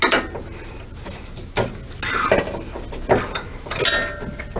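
Metal clinks and knocks as an alternator is worked into its mounting bracket on a small-block Chevy engine. There are about five sharp clinks spread apart, and the one about four seconds in rings briefly.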